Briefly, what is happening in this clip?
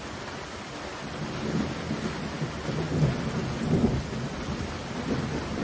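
Heavy rain falling steadily with thunder rumbling.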